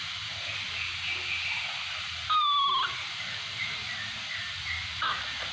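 Baby macaque giving one high, slightly falling squeak about half a second long a little over one and a half seconds in, then a brief faint squeak near the end, over a steady faint hiss.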